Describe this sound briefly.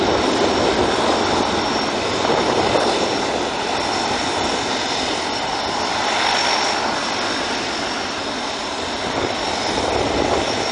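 Twin jet engines of a Boeing 737 at takeoff power through the takeoff roll and climb-out: a loud, steady rushing noise with a thin, steady high whine over it.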